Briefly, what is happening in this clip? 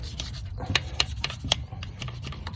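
Small hand brush scrubbing brake dust off an alloy wheel between the spokes.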